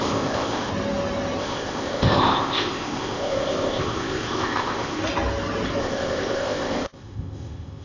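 Canister vacuum cleaner running with a steady rushing drone and a faint hum, with one loud knock about two seconds in. The drone cuts off suddenly near the end.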